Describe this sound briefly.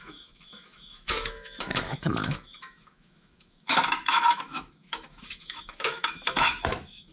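Screwdriver tips clinking and scraping against a valve spring and retainer in a small engine's valve chamber, in irregular clusters of metallic clicks, a few of them ringing briefly, as the spring is pried into place without a spring compressor.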